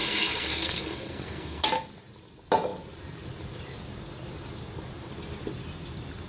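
Water poured into hot oil and fried beef in a pressure cooker, hissing and sizzling loudly. The sizzle cuts off abruptly about one and a half seconds in after a knock, then settles into a quieter steady sizzle with a few light clicks.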